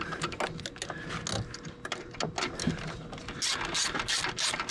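Hand socket ratchet clicking as an adapter bolt is turned into its thread. Scattered lighter clicks come first, then a quicker run of about five clicks a second in the second half.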